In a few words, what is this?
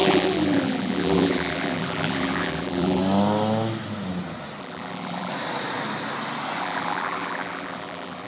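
motorcycle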